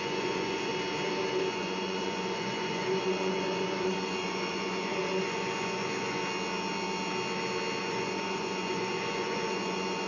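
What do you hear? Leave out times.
Electric drill press running steadily with no load, its motor hum carrying a steady whine, while the chuck spins a test pin for a runout check.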